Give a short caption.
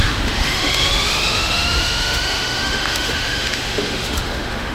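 Electric drive motors and gears of a motorized LEGO Technic 42172 McLaren P1 whining as the car accelerates away.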